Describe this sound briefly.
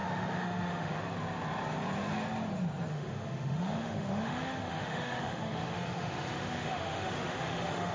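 Lifted Chevy Avalanche mud truck's engine revving hard as it churns through deep mud, with mud spraying off the tyres.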